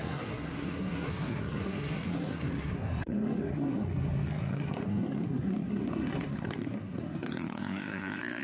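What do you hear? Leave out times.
Racing ATV (quad) engines running hard and revving as the quads ride past, changing pitch with the throttle.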